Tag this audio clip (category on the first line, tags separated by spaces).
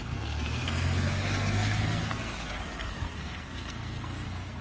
Sound effects > Vehicles
outside vehicle car